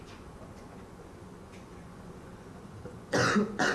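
A person coughing twice in quick succession about three seconds in, the second cough shorter. A few faint clicks are heard before the coughs.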